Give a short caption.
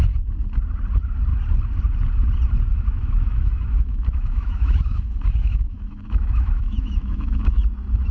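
RC car's motor and drivetrain running, its pitch rising and falling with the throttle, over a heavy rumble and frequent knocks of the chassis jolting across rough, grassy ground. Heard from inside the car's body shell.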